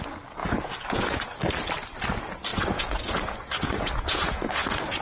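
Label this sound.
footsteps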